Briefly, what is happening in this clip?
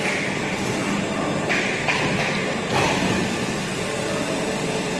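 Bottling-line machinery running steadily: the spray sterilizer tunnel and chain conveyors carrying plastic bottles.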